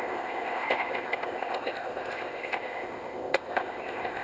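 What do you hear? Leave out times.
Ride-on miniature steam railway in motion.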